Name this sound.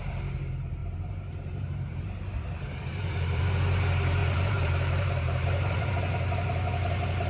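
truck engine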